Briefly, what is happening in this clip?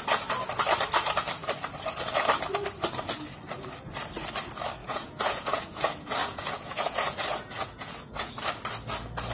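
Brush scrubbing a bicycle chain and cassette sprockets in a metal tin of cleaning fluid.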